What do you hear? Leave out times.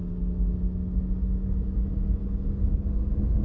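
Stock 2019 Aprilia Tuono V4 1100 Factory's V4 engine heard onboard at speed under heavy wind noise: it holds steady revs for about two-thirds of the time.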